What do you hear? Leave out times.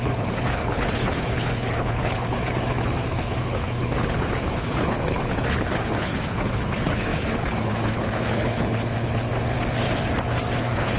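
Motorcycle riding at a steady cruising speed: a steady engine hum under heavy wind rush on the microphone.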